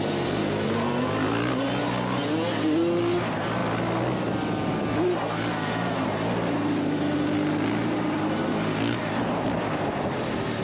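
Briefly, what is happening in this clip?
Small two-stroke dirt bike engine revving, its pitch rising and falling repeatedly, with stretches held at a steady high pitch.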